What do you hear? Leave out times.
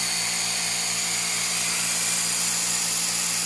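Compressed-air Tesla turbine running steadily at speed, driving two brushless generators through 3.6:1 gears: a constant low hum from the generators with a steady high whine from the gears and bearings.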